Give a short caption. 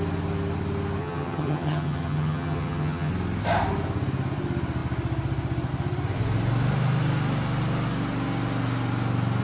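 Honda GX270 single-cylinder engine on a walk-behind tracked dumper running under load as the machine is driven, its note rising and falling with engine speed several times. A few sharp clacks stand out over the engine.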